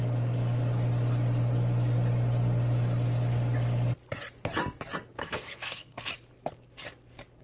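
A steady low electric hum from a kitchen appliance, loud and unchanging, cuts off suddenly about four seconds in. Then come scattered clinks and scrapes of a spoon against a pot and dishes as food is stirred.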